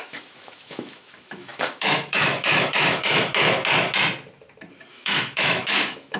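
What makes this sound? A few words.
hammer and chisel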